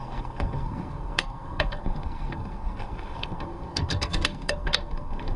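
Sharp, irregular clicks of a socket wrench on a car's wheel bolts as they are undone to take the wheel off, with a quick run of clicks about two-thirds of the way through.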